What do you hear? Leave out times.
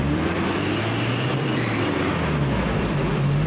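Toyota Land Cruiser Bundera engine revving up and down again and again under load as it climbs a steep, rutted dirt track.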